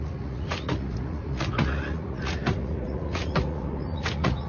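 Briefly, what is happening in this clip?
Hands slapping down on a foam exercise mat during plyometric push-ups.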